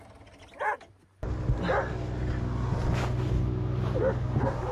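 Dog barking in short, repeated yelps. About one and a half seconds in, a steady low engine drone starts abruptly underneath, and the barking goes on over it.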